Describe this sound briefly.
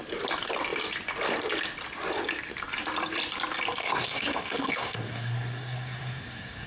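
Chicken broth poured from a carton into a pot of hot sauce.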